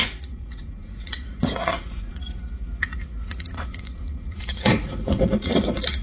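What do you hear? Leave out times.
Light metal clicks and scrapes as a pair of old, rusty pliers is handled and worked by hand.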